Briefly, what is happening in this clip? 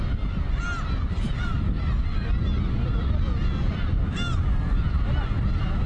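Gulls calling, many short arched cries repeating throughout.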